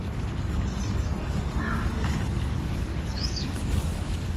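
Outdoor ambience: a steady low rumble with a few short, high bird chirps, the clearest pair about three seconds in, and a faint call, perhaps a distant crow, about one and a half seconds in.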